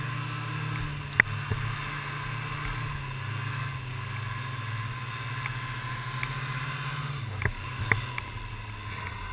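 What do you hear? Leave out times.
Arctic Cat snowmobile engine running under way.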